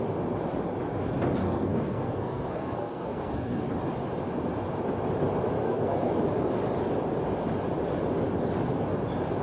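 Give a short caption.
A long train passing close by on the line.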